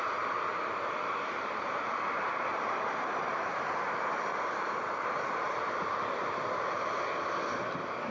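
Narrow-body jet airliner's engines, a loud steady rush that eases a little near the end.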